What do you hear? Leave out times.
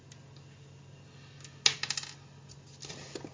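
Plastic parts of an under-cabinet fluorescent light fitting being handled.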